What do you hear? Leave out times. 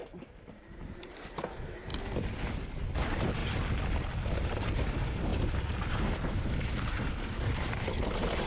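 Mountain bike descending a dirt trail: wind rushing over the microphone, tyres rolling over dirt and rocks, and the bike rattling over bumps.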